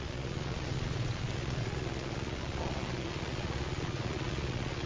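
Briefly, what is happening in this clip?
A motor engine running steadily out of view.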